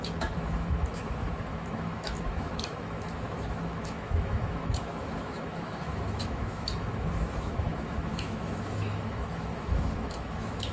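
Eating by hand: fingers mixing rice and curry on steel plates, with wet squishing and chewing and scattered soft clicks at irregular times, over a steady low hum.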